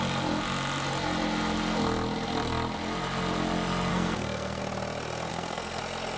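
Cordless power tools working plywood: a motor whirring with its speed stepping up and down, then changing abruptly to a steadier run about three and a half seconds in.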